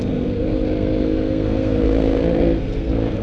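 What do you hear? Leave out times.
Engine of a small off-road vehicle riding a dirt trail, its pitch rising and falling again and again as the throttle is opened and eased off.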